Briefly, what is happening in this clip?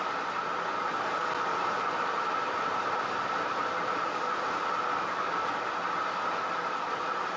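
A motor-driven 1.5 kg rotor spinning down from about 900 RPM after its power is reduced. Its steady mechanical whirr grows gradually quieter as it coasts.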